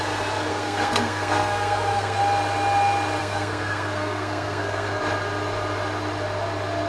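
Dell PowerEdge R710 server's cooling fans running during boot: a steady whir with a constant low hum and a few faint steady tones above it.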